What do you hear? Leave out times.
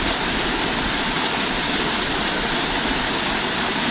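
Small forest stream running over shallows: a steady sound of flowing water.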